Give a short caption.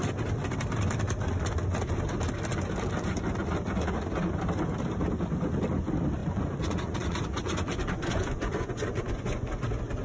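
Automatic tunnel car wash heard from inside the car's cabin: a steady loud rumble of the wash machinery and water spray.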